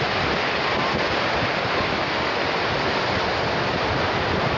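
Small waves breaking and washing up a sandy beach: a steady rush of surf, with wind buffeting the microphone.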